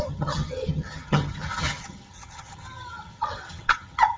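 A child falling down a staircase: a few dull thumps of the body hitting the steps in the first second and a half, the loudest about one and a half seconds in, amid voices and exclamations.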